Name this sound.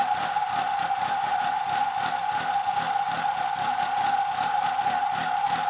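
electric motor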